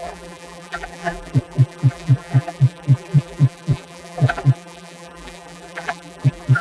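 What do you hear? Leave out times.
Underwater sound.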